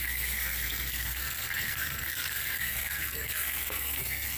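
Tap water spraying steadily onto a heap of grasshoppers in a perforated aluminium colander as they are rinsed, a continuous splashing hiss.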